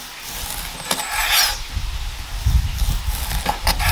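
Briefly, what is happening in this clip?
Knife slicing through air-dried cured pork tenderloin on a wooden cutting board.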